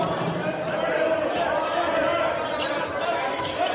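Sound of a basketball game in a gymnasium: voices from the crowd and bench run throughout, and a basketball bounces on the hardwood court as it is dribbled.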